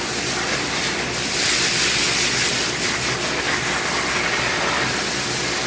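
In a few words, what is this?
garden hose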